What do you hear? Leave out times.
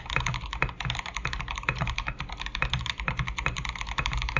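Fast, continuous typing on a KBD8X MKII polycarbonate-case mechanical keyboard with Gazzew Boba U4T tactile switches lubed with 203g0 and MT3 Serika keycaps. The first part is typed on a POM plate in gasket mount.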